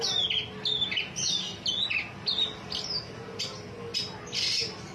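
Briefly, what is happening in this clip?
Long-tailed shrike (pentet) chattering: a dense, continuous stream of short, sharp, high notes, the challenge calling of a bird seeking a rival.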